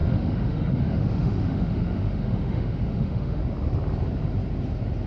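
Container freight train's wagons rolling past, a steady rumble of wheels on rails.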